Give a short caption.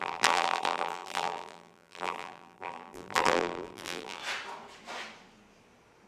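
A dozen or so sharp metallic clanks and knocks, some ringing briefly, as heavy fat-tire e-bikes are handled and set down into a welded steel hitch-mounted bike rack.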